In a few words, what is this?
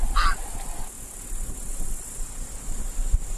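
goose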